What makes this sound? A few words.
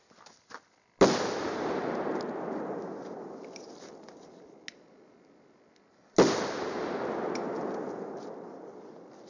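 firecracker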